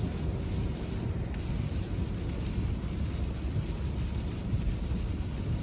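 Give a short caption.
Steady cabin noise of a car driving on a wet highway in the rain: a deep rumble of tyres and road with a hiss of spray and rain on the windshield, with faint scattered ticks of raindrops.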